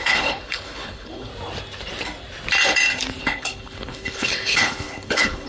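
Dishes and metal utensils being handled, giving a handful of sharp clinks and knocks at irregular spacing, the loudest about halfway through.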